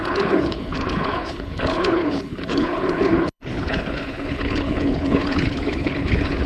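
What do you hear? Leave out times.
Mountain bike in motion: a tyre and drivetrain hum that rises and falls in pitch with speed over the pump track's rollers, with frequent knocks and rattles from the bike.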